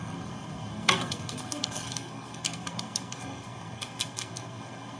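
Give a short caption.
Light clicks and taps of plastic ceiling-fan parts being handled and set down.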